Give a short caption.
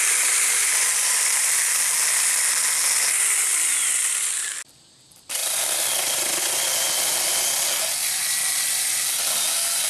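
Small handheld electric chainsaw running and cutting through a tree trunk.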